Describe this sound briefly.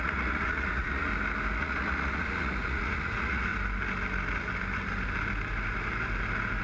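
Snowmobile engine running steadily at trail speed.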